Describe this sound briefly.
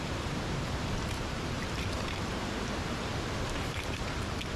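Mountain stream rushing over rocks, a steady hiss of flowing water.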